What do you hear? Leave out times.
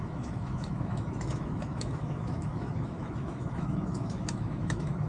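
Chickens pecking and scratching for feed.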